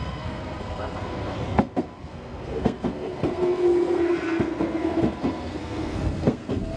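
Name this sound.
train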